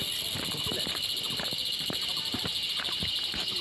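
Footsteps of a person walking briskly in sandals on a stony dirt path, about three to four steps a second, over a steady high-pitched hiss.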